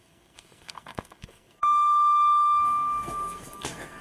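A doorbell sounding one steady, high-pitched electric tone for about two seconds, starting suddenly about two seconds in: the delivery has arrived at the door.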